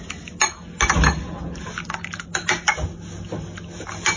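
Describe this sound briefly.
Spoon clinking and tapping against a ceramic soup bowl as the soup is stirred and scooped: scattered light clinks in small groups.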